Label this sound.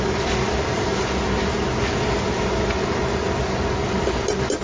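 salt container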